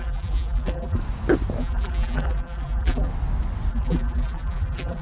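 Rustling and a few short knocks of a sleeping bag and camping gear being handled and rolled up inside a tent, over a steady low rumble.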